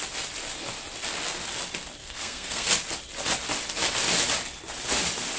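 Clear plastic bag crinkling and rustling as it is pulled open around a plush flower-shaped pillow, in irregular bursts, the loudest about three seconds in.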